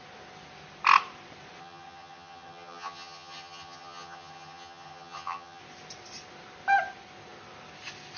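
Black-headed caique parrot giving short calls: a loud one about a second in, a softer double call past the middle, and another loud one, falling in pitch, near the end, with faint clicks in between.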